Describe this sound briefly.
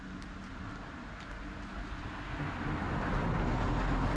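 A car driving past on the road.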